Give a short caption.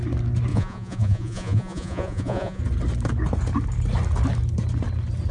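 A horse's hooves beating on sandy ground as it trots and canters loose, in a run of irregular dull footfalls. A steady low hum runs underneath.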